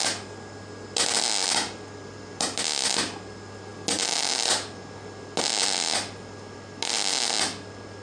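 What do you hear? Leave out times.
Cebora Pocket Pulse MIG welder in spot-time mode stitch-welding thin drywall steel profile.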